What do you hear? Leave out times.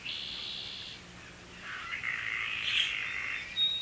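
Budgerigars chirping and chattering: quick runs of sharp, high chirps mixed with buzzy warbling.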